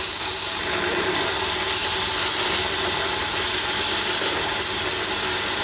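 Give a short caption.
Power tool sanding rusty sheet steel: a steady motor hum under a rasping scrape, with a high hiss that comes and goes as the abrasive is pressed on and lifted off the metal.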